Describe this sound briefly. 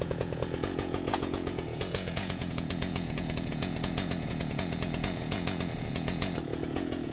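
Husqvarna 181 SE two-stroke chainsaw idling.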